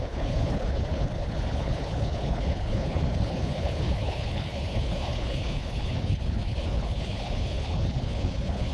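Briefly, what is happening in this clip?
Steady rush of wind over an action camera's microphone, mixed with the rumble of speed-trike wheels rolling on asphalt at downhill speed.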